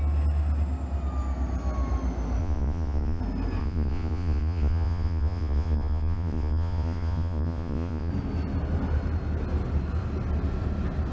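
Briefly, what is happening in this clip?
CSX diesel freight locomotives sounding two long horn blasts at a grade crossing, over a steady low engine rumble and the crossing bells ringing.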